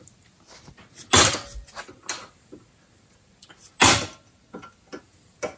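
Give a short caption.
Three sharp knocks of a mallet striking the long metal handle of a tool set on a threaded hose bib fitting in a bench vise, each blow tightening the fitting a little more.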